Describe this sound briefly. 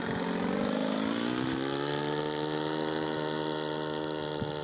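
Radio-controlled old-timer model airplane's engine buzzing in flight.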